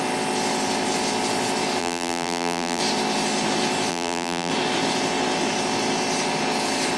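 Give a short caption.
High-pressure power washer (about 4,200 PSI) spraying its jet into a pumpkin's rind.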